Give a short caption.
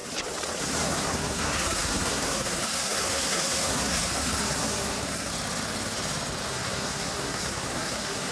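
US Army UH-60 Black Hawk helicopter flying in low and setting down, its rotors and engines loud and steady.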